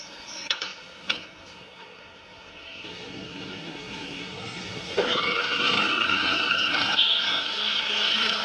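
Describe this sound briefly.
Parts of a Geepas GMG746 electric meat grinder clicking and knocking together as the metal grinding head, cutting plate and locking knob are fitted.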